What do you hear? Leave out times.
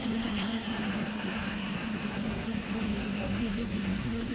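DJI F450 quadcopter's brushless motors and propellers humming steadily in flight, heard from on board, with wind noise over the microphone.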